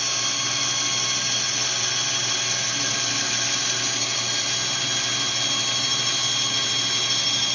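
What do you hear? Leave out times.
A shop machine's electric motor running steadily with a high whine over a low hum, starting abruptly just before and not changing in pitch.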